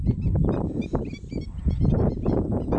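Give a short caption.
A large flock of flamingos calling: a chorus of many short, overlapping calls, over a steady low rumble.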